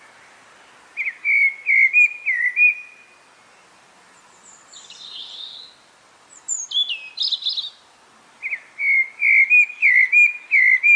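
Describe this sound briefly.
Small birds singing: short phrases of quick chirps and whistled notes, repeated with pauses between them.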